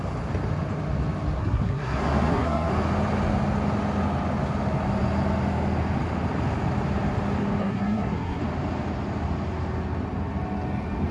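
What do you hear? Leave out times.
John Deere 9600 combine's diesel engine running steadily as the machine drives across gravel.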